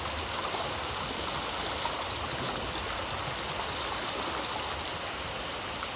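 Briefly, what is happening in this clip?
Sea waves washing in and swirling, a steady rush of water.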